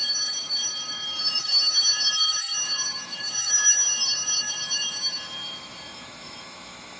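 Altar bells rung at the elevation of the host after the consecration: a cluster of small bells ringing, struck afresh about one and a half and three and a half seconds in, then dying away.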